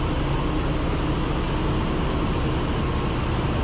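Tanker engine-room machinery running: a loud, steady, unbroken din with a deep hum underneath.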